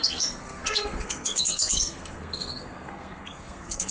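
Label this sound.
goldfinch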